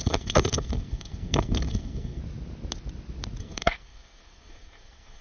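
Handling noise from a body-worn action camera: rubbing, knocks and low rumbling as it is moved about, with footsteps on dry dirt. The knocking is thickest in the first four seconds and then eases off.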